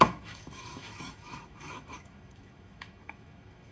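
A cleaver strikes once, sharply, into a wooden chopping block just after the start. About two seconds of scraping and rubbing on the board follow, then two light knocks.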